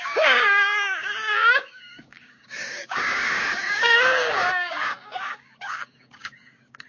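A man's loud, high-pitched laughter in two long bouts that waver up and down in pitch, the second starting about three seconds in, followed by short scattered breaths and chuckles.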